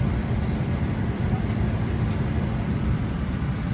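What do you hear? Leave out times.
Steady, low rumbling noise inside an airliner cabin, the unbroken drone of a jet airliner.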